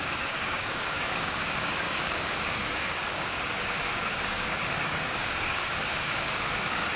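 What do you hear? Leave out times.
Propane turkey fryer running: a steady rushing noise from the burner flame and the oil frying the turkey in the pot.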